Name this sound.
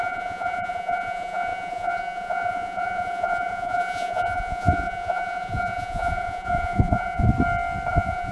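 level crossing alarm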